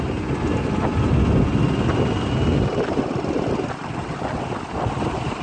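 Wind buffeting the microphone over the rumble of road and traffic noise from a vehicle driving through city traffic.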